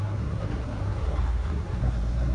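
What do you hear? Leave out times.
Inside a Volvo B7RLE single-deck bus under way: a steady low drone of engine and road noise.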